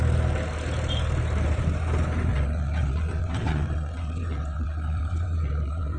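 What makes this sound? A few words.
tractor engine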